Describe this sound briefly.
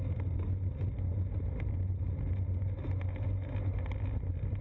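Steady low rumble of wind and ride vibration picked up by a seat-post-mounted GoPro Hero 2 as the bicycle rolls along a paved path.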